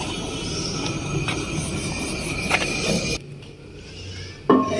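Wooden rolling pin rolling out paratha dough on a round wooden board: a steady rubbing rumble with faint ticks that stops abruptly about three and a half seconds in. Two short, sharp sounds follow near the end.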